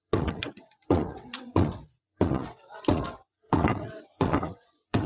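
Hammer blows struck in a steady rhythm, about eight strikes roughly two-thirds of a second apart, each ringing briefly after the hit.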